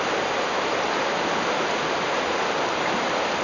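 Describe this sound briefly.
Steady rushing of the Gave river's current, an even wash of flowing water.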